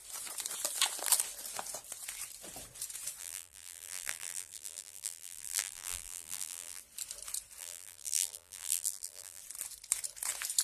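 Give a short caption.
Plastic bubble wrap crinkling and rustling in irregular crackles as it is handled, pulled apart and sliced open with a snap-off box cutter.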